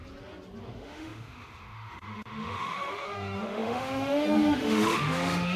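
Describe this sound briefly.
Drift cars sliding in tandem, their engines revving up and down against the rev limiter's swings while the rear tyres squeal and skid.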